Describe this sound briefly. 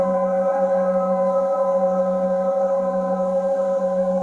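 Several metal singing bowls ringing together in long, steady tones that fade slowly. The lowest tone wavers in a regular wobble.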